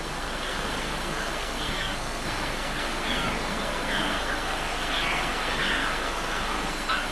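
Gulls calling over and over, short high cries that mostly slide down in pitch, over a steady background hiss.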